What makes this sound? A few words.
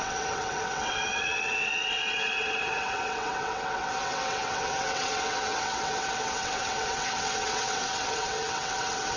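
drone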